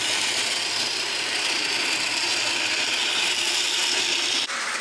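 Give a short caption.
Bachmann HO scale DeWitt Clinton model train running around a loop of track: the small electric motor in the tender whirring and the wheels rolling on the rails, swelling and fading as it circles.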